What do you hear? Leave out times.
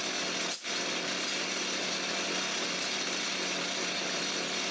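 Gas chainsaw running steadily through brush and saplings.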